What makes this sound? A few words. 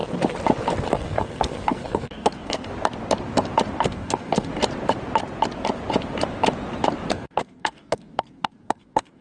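mortar and pestle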